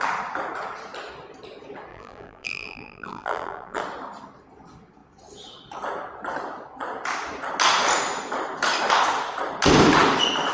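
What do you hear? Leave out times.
Table tennis rallies: the ball clicking back and forth between the table and the players' rubber bats in quick runs, with quieter pauses between points.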